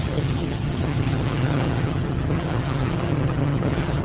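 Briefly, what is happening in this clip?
Small lake tour boat's engine running steadily under way, a constant low drone, with water rushing past the hull.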